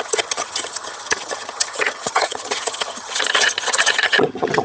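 Hands and hand tools working the upper radiator hose off the thermostat housing of a car engine: irregular clicks and scrapes of metal and rubber, with a run of short squeaks about three and a half seconds in. The sound stops abruptly near the end.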